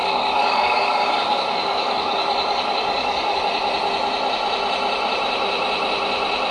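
Radio-controlled scale trucks driving slowly by, their drive motors and gearboxes whirring steadily.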